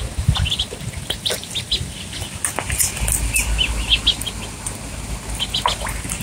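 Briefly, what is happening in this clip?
Ducklings peeping faintly.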